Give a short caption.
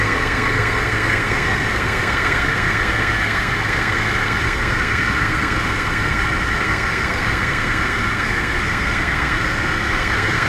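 Steady drone of a small jump plane's engine and propeller with airflow noise, heard from inside the cabin in flight.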